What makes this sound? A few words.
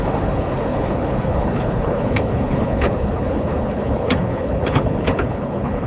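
trailer door latch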